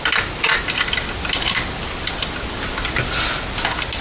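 Light, irregular metal clicks of an Allen key and wrench working the screw of a 3D printer's extruder-carriage wheel as it is tightened down.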